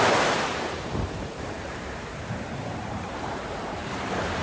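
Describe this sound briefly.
Sea surf breaking on a sandy beach.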